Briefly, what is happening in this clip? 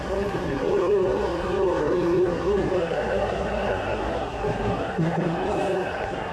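Inside an E233-5000 series electric train as it slows for a station: several motor tones fall slowly in pitch over the steady rumble of wheels on rails.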